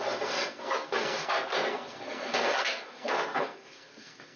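A baking pan and kitchenware being handled: a string of short clattering and scraping sounds, with a brief lull near the end.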